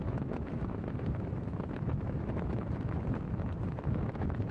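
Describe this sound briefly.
Wind buffeting the camcorder's microphone: a loud, even rush with scattered crackles.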